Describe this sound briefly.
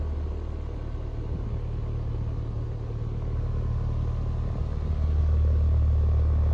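Outdoor condensing unit of a 1.5-ton R-410A split air-conditioning system running up close: a loud, steady low rumble of the compressor and condenser fan moving air, with a faint steady whine above it.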